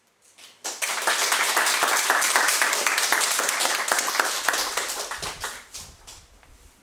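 A small audience applauding, starting about half a second in and dying away near the end.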